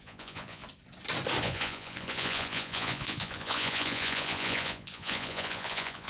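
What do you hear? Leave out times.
Clear plastic flower-wrapping film crinkling and crackling as it is handled and wrapped around a block of wet floral foam.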